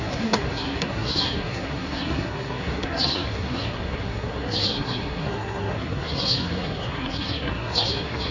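Outdoor ambience: a steady low background rumble with small birds chirping now and then, short high chirps scattered throughout.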